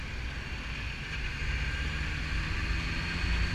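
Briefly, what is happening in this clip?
BMW S1000RR inline-four engine running under way, with wind rushing over the microphone; the engine note rises and falls a little.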